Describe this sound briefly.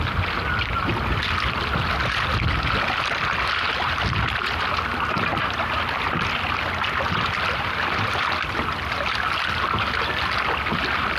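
Small ripples on open water lapping and splashing against the waterline right at the microphone: a steady run of little splashes and ticks with no letting up.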